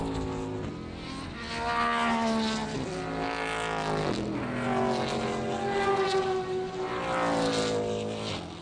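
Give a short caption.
Grand-Am sports racing cars accelerating out of an infield corner one after another, their engines revving up through the gears with repeated upshifts.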